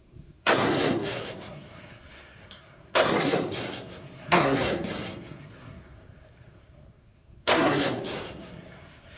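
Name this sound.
rifle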